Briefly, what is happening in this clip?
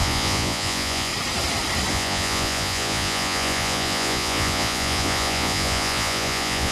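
The Acquafraggia waterfall pouring down a rock face into its plunge pool, filmed up close: a loud, steady rush of falling water.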